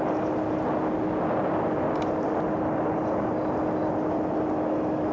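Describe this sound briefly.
A homemade electric radio-control airplane's brushless motor and propeller running at one steady pitch, over an even rush of air noise.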